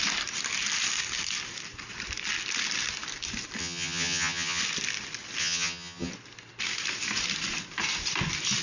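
Packaging crinkling and rustling as it is handled, in a run of crackly rustles that dies away near the end.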